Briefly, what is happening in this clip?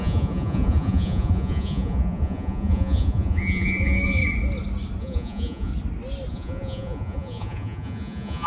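Small birds chirping and singing over a low rumble that fades away.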